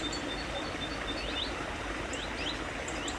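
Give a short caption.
Small mountain stream running over rocks, with birds calling over it: repeated short upward-sweeping chirps and brief high trills.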